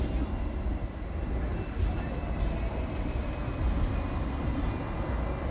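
A Hong Kong double-decker electric tram running along its tracks, heard from on board: a steady low rumble of wheels and running gear, with a faint high whine over it.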